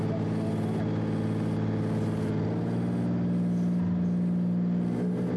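Detroit Diesel 12V92 V12 two-stroke diesel of a Rite 750 Earthquake tractor running under load while pulling a 20-bottom moldboard plow through the ground. A loud, steady, deep engine drone whose note shifts about three seconds in and again near the end.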